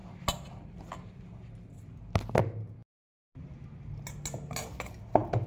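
Hands kneading wheat-flour dough in a stainless-steel bowl: irregular knocks and clinks as fingers and dough strike the metal, with a soft rubbing between them. The sound cuts out completely for about half a second midway.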